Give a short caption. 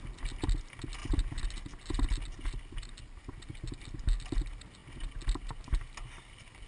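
Mountain bike riding fast down a dry, rocky dirt trail: the tyres rumble over dirt and stones while the bike rattles with many small, irregular knocks.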